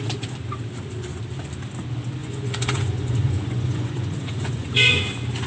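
A domestic fowl gives one short call about four and a half seconds in, over a steady low hum and a few faint clicks.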